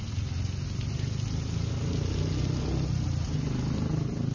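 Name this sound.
engine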